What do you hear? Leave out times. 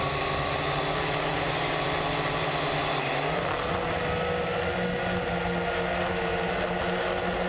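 Multirotor drone's electric motors and propellers whirring steadily, heard from the drone's own camera, the pitch dipping and shifting several times as the motors change speed.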